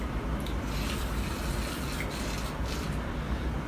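Low, steady background rumble with a few faint, soft mouth clicks from tasting a sip of cognac.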